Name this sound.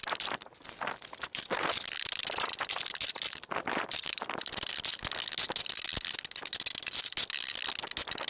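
shovel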